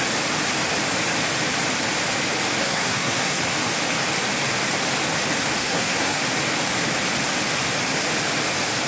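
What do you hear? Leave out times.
Waterfall pouring over rock ledges: a steady, unbroken rush of water.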